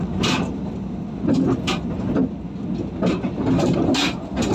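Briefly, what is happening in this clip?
PNR DMU 8103 diesel multiple unit under way, heard from on board: a steady low running rumble with irregular clicks and knocks from the wheels on the track.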